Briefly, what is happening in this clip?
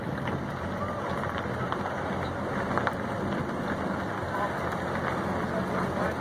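Corvette V8 engines running at low speed as a line of cars rolls slowly past, with background voices and some wind on the microphone.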